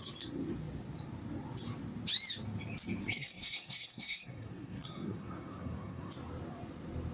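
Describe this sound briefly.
Male olive-backed sunbird calling.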